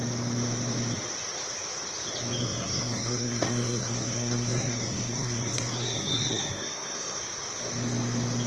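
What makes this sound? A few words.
crickets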